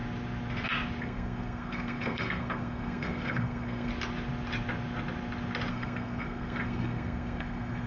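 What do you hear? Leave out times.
Scattered light clicks and taps of a circuit board being handled as an expansion card's connectors are pressed down onto the main board's pin headers, over a steady low hum.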